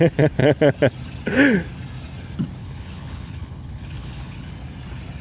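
A man's voice in about six short, quick bursts during the first second, then one more brief vocal sound. After that there is only a faint, steady background hush.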